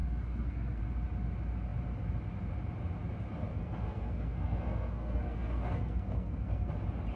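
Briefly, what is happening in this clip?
Running noise of a Hankyu Kyoto Line limited express train at speed, heard inside the passenger car: a steady low rumble of wheels on rail with a faint whine above it.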